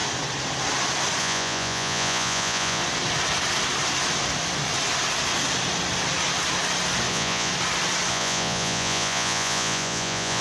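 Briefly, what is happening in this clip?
Caramel popcorn production machinery running steadily: a low motor hum under a constant rushing noise.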